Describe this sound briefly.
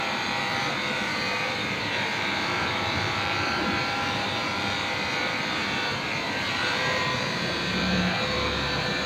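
Electric dog-grooming clippers running with a steady buzz as they shave down a Shih Tzu's coat.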